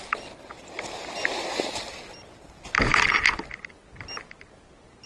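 Dry brush and branches rustling and snapping, with a short burst of loud crackling about two and a half seconds in.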